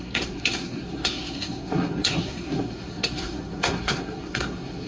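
A utensil clacking against a pot while boiled potatoes are mashed: about ten sharp, irregular knocks, with a small cluster about two seconds in.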